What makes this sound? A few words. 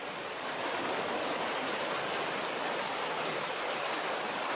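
waves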